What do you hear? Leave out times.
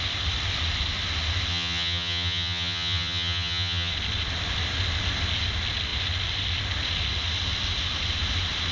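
Car driving at speed on a race track, heard through a camera mounted on its hood: a steady low rumble of wind and road noise under a constant hiss, with no clear rise or fall in engine pitch.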